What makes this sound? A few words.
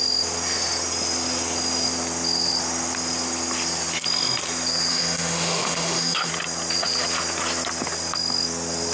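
bow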